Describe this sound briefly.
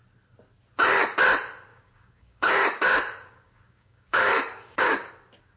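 Common raven calling.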